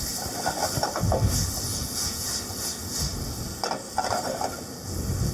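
White wine sizzling and hissing steadily in a hot sauté pan as it reduces after deglazing, cooking off the alcohol. A couple of sharp taps come near the end.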